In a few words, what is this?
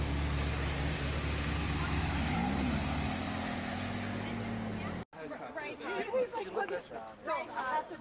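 car engine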